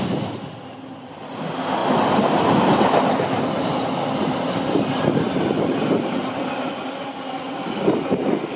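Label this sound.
freight train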